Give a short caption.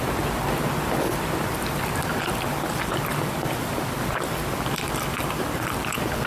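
A person chewing and biting fried chicken nuggets close to the microphone.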